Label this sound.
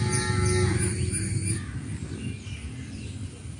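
ambience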